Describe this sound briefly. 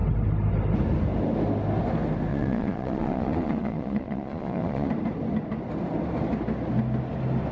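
Green-and-white diesel multiple-unit passenger train running along the track, its engine humming steadily.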